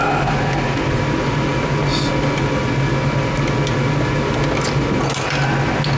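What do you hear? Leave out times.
A steady low hum.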